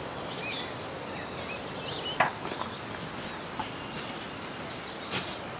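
Forest ambience: insects keeping up a steady high drone, with scattered short bird chirps and whistles. Two sharp clicks stand out, about three seconds apart.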